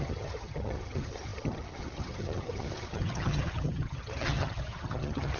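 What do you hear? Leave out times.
Wind buffeting the microphone in gusts over an even rush of water.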